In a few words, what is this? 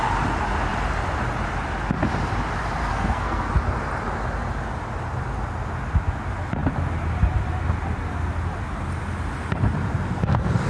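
road traffic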